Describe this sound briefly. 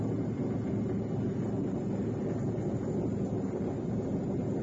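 Steady drone of a small aircraft's engine and rushing air, heard from inside the cabin.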